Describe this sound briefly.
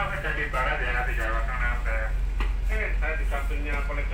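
Indistinct talking over the steady low hum of the tugboat's engines.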